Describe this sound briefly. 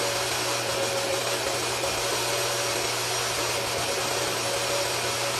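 Hoover Power Dash Pet Go portable carpet cleaner running steadily, its hand tool working through the wool pile of a sheepskin rug.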